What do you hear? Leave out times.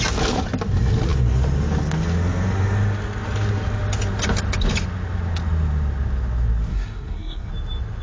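Zeus sidecar's engine pulling through town.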